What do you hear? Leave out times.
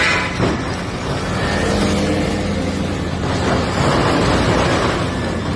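Diesel engine of a Doosan excavator running steadily as it demolishes a building.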